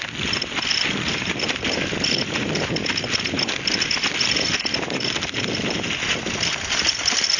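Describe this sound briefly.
A bicycle and its camera mount rattling and clattering continuously as it rides over the street surface, with road and traffic noise underneath.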